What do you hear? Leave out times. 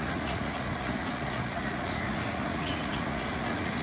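Chicken and potato curry simmering in an open pan: irregular small bubbling pops over a steady rushing background.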